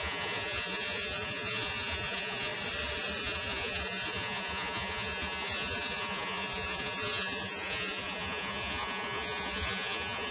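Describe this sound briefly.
Electric hair clippers running steadily while being passed through hair.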